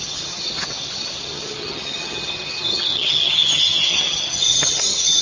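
Rainforest insects buzzing in a steady high band that grows louder about halfway through, with a couple of faint low calls early on.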